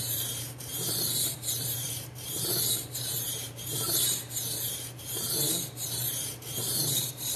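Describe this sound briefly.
D2 steel knife blade, held at a fixed angle in a DMT aligner guide, being stroked back and forth across a King K80 sharpening stone.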